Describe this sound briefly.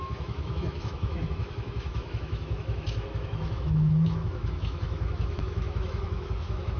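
Large metal prayer wheel being turned by hand, rotating on its axle with a steady low rumble and clatter.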